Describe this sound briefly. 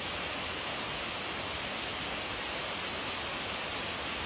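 Waterfall pouring down a stepped rock face into a pool: a loud, steady rush of falling water.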